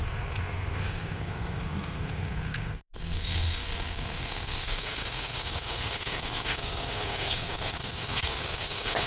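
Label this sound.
grilling meat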